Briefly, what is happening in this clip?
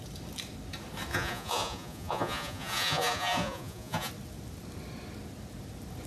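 Scattered metal clicks and clinks from a rotisserie spit rod and its skewer forks being slid and adjusted by hand, knocking against a stainless steel drip tray.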